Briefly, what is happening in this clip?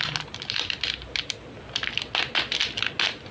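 Plastic candy wrappers and packaging crinkling and rustling in irregular bursts, with sharp clicks, as a hand rummages through a heap of twist-wrapped sweets and lifts out a small cardboard box.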